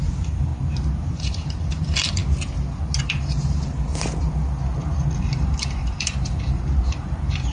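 A scattering of small sharp clicks and light scrapes as an LED bulb is handled and pushed into the metal contacts of a car's map light housing, over a low steady hum.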